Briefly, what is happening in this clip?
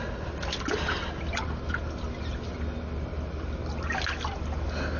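Water sloshing and dripping in a cold-plunge tub as a person climbs in and sinks down into it, with a few short knocks and splashes.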